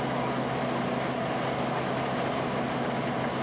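Small rice combine harvester running steadily while harvesting, its engine and threshing drum giving an even hum with a low steady tone.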